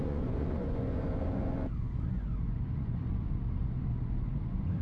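Sport motorcycle engine running hard at steady revs, loud and pitched; about two seconds in, the engine note drops away abruptly, leaving a lower steady drone.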